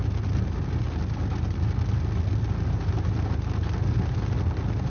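Heavy rain drumming on a car's roof and windscreen, heard from inside the car as a steady, dense hiss over a deep rumble.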